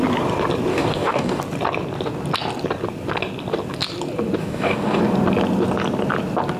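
Close-miked eating of rice and chicken curry by hand: chewing and wet mouth sounds with many sharp, irregular clicks and squelches, alongside fingers mixing rice on the plate.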